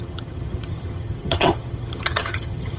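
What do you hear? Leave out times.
Clicks and taps of hard plastic as a clear plastic AirPods case is handled against an AirPods charging case. There are a few scattered clicks.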